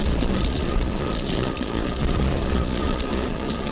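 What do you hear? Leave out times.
Steady, loud wind noise buffeting the microphone of an action camera mounted on a road bicycle ridden at race speed, mixed with the bike's tyre and road noise.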